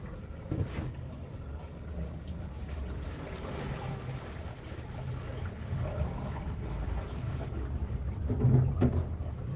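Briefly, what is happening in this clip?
Water poured from a plastic basin onto a tiled bathroom floor and running off.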